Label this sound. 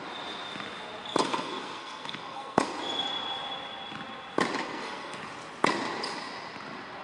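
tennis racket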